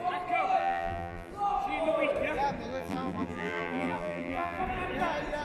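Voices calling out loudly over crowd chatter in a large, echoing hall.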